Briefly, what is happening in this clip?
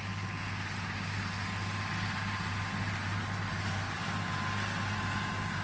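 Large John Deere farm tractor's diesel engine running steadily as it works the hayfield, growing gradually louder as it comes closer.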